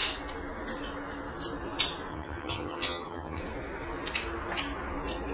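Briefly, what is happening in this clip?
Close-up eating sounds of someone chewing food taken by hand: sharp wet mouth clicks and lip smacks at uneven intervals, over a faint steady hum.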